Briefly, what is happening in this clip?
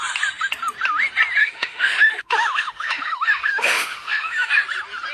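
High-pitched giggling laughter that goes on without a break, its pitch wavering quickly up and down.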